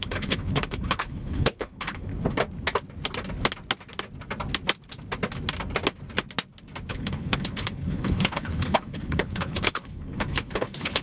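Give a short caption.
Heavy rain pattering hard and densely close to the microphone.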